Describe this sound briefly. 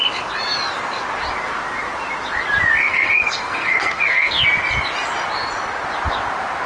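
Small birds chirping in short, quick twittering phrases over a steady background hiss.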